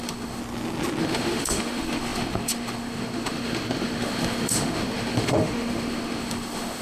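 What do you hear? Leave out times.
Steady low hum of candy-kitchen equipment, with scattered sharp clicks and knocks from hard candy being worked by hand and cut with scissors.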